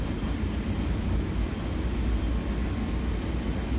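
Steady low rumble and running noise of a Kinkisharyo P3010 light rail vehicle under way on the track, heard from inside the front of the car.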